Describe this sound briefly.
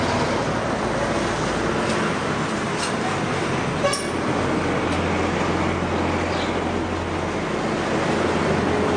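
Steady road traffic noise.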